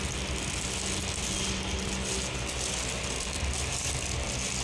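Soft crackling rustle of disposable plastic gloves and shrimp shells as steamed shrimp are peeled by hand, over a steady low hum.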